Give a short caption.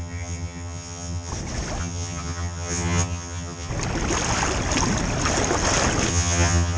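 Creek water running close by.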